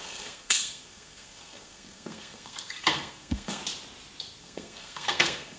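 Handling sounds at a watercolour painter's worktable: a handful of short sharp clicks and knocks, one with a dull low thump, as brushes and tools are picked up and set down, with faint brushing between them.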